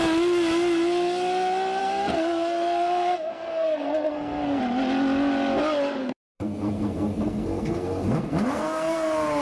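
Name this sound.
race car engine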